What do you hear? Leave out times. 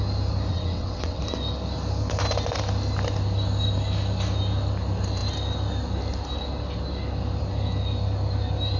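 Night-time outdoor ambience: insects chirping steadily over a constant low hum.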